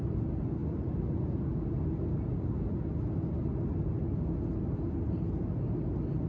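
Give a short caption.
Steady low rumble inside the cabin of a Boeing 737-8 MAX descending toward landing: its CFM LEAP-1B engines and the airflow over the fuselage.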